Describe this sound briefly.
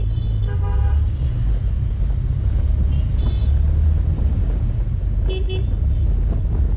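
Steady low rumble of motorcycle and car traffic while riding among it, with about eight short horn beeps from surrounding vehicles, most of them in the first two-thirds and several in quick pairs.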